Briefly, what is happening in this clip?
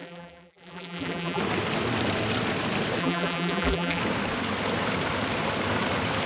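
Waterfall: a steady rush of falling water splashing into a pool.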